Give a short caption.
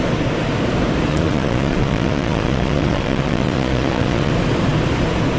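Small waves breaking and washing up a sandy beach: a steady rush of surf, with wind rumbling on the phone's microphone.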